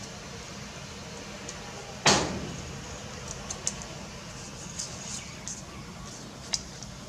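Paper being handled and folded by hand on a tabletop, with small crinkles and clicks, and one louder knock on the table about two seconds in, over a steady low hum.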